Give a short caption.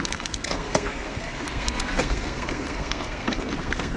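Electric mountain bike descending a dirt trail: tyres rolling on loose dirt, the bike rattling over rough ground, and brief brake noise now and then that the rider calls "real bad".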